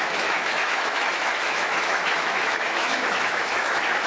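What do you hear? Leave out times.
Audience applauding steadily, a dense clapping from a roomful of people.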